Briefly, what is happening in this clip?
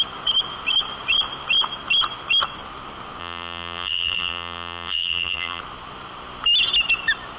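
Bald eagle calling.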